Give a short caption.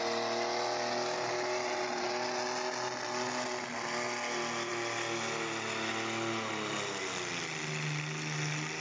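Modified diesel farm tractor at full throttle pulling a weight-transfer sled, the engine note climbing, sagging and climbing again as it labours under the load.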